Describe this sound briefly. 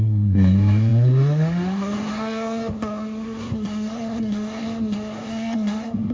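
Off-road 4x4 engine revving up and down over and over.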